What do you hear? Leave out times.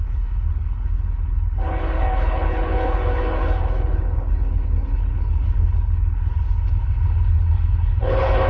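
Multi-chime air horn of an approaching CSX freight locomotive sounding the grade-crossing signal: two long blasts, one short, and one long. Under the horn is a low rumble of the train that grows louder as it nears.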